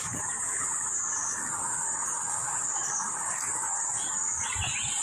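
A steady, high-pitched insect chorus, its pitch dipping slightly a few times.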